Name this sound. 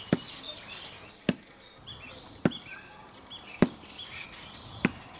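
knocking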